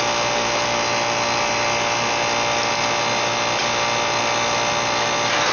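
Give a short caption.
A 2001 Ruud 2.5-ton central air conditioner's outdoor condensing unit running steadily, with the hum and whine of its compressor and fan. The system is low on refrigerant, which the technician puts down to a leak.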